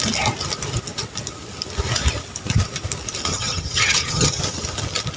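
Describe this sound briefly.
Small campfire of dry sticks and twigs crackling with scattered pops.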